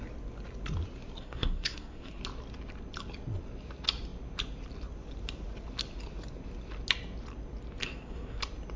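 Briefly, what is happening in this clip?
A person chewing food, with about a dozen sharp, irregular crunching clicks.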